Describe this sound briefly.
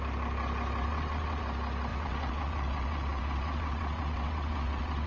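Diesel engine of a red Ford Cargo cab-over truck idling steadily, running after a jump start.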